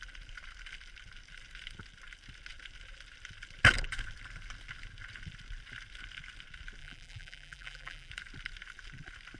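Underwater ambience, a steady crackling hiss over a low rumble, broken once about three and a half seconds in by the sharp crack of a speargun firing its shaft. The sound cuts off shortly before the end.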